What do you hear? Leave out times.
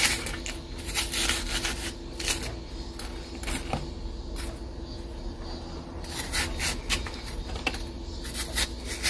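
Kitchen knife slicing through watermelon flesh and rind, cutting the rind away from wedges: a run of short, irregular cutting and scraping strokes, some louder than others.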